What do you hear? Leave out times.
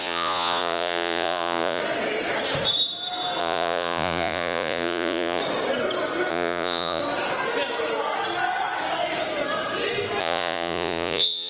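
Basketball being dribbled on a hardwood gym floor under overlapping, echoing voices of players and onlookers in a large hall.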